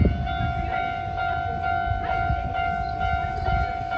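Japanese railway level-crossing alarm ringing over and over at a single pitch, over a low rumble.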